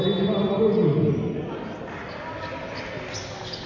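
Off-microphone voices in a basketball gym during a stoppage in play: one voice calls out for about the first second and a half, then fainter gym noise with a few small knocks.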